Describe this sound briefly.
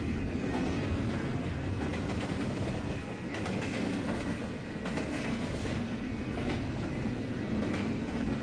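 Union Pacific double-stack intermodal freight train rolling past: a steady rumble of the well cars' steel wheels on the rails, with faint clicks and a faint high steady tone over it.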